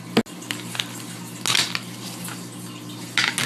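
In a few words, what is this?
plastic container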